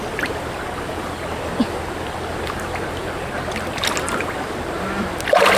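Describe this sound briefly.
Water splashing in irregular bursts over a steady low trickle.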